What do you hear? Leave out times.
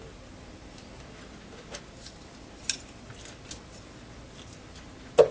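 Light clicks and taps of metal tongs and utensils on a frying pan of egg-soaked bread over a faint low hum.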